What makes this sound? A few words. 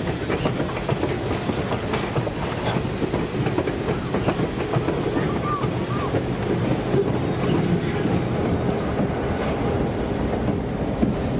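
train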